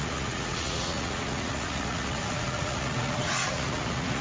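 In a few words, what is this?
factory machinery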